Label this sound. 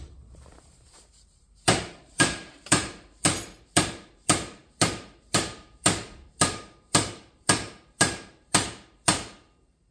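hammer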